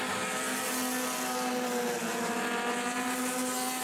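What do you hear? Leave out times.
Several four-cylinder dirt-track race cars running at speed around the oval, their engines blending into a steady drone that wavers slightly in pitch.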